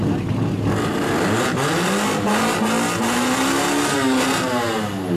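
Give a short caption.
A loud exhaust on a modified Shōwa-era Japanese car being revved for an exhaust-sound contest.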